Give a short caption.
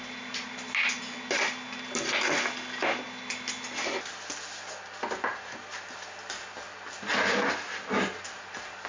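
Irregular knocks, taps and clatter of wooden furniture parts being handled and fitted together. A steel pipe clamp clanks as it is set across the top.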